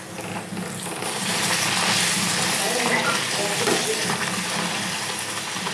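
Hot oil sizzling quietly as a bhatura deep-fries in a wok, the hiss growing louder about a second in.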